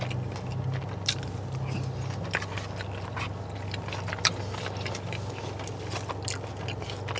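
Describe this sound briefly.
A person chewing a mouthful of grilled steak, a little tough.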